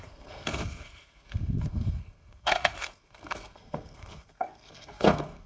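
Old wooden door being pushed open and passed through: knocks, thuds and scraping, with a loud thud about five seconds in.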